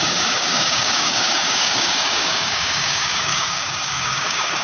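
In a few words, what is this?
ocean waves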